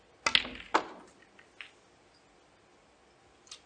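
Snooker shot: the cue tip strikes the cue ball with a sharp click, and about half a second later the cue ball clicks hard against an object ball. A fainter click follows about a second later.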